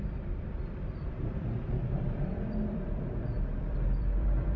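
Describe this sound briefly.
Steady engine and road rumble inside a car's cabin, driving slowly in heavy city traffic.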